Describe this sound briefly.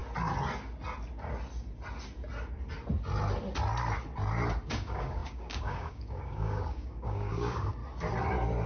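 Rottweilers play-fighting: repeated growling, with many short knocks and scuffles from their bodies and jaws throughout.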